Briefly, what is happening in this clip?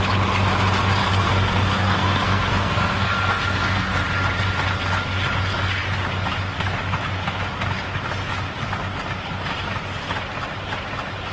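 A Class 52 'Western' diesel-hydraulic locomotive, with twin Maybach engines, passing at speed with a train of coaches.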